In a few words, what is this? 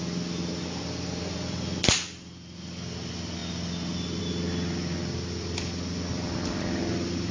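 gunshot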